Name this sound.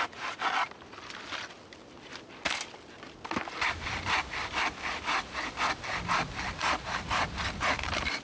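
hand saw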